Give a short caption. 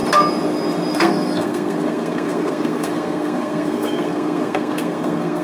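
Steel clinking and knocking a few times as box section is handled and lined up on a plasma cutting table, over a steady low workshop hum.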